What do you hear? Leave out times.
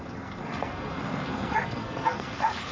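A dog barking repeatedly, about a dozen short, fairly high-pitched barks, over a steady low rumble.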